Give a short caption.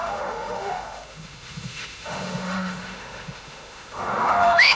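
Cattle mooing: a few drawn-out calls.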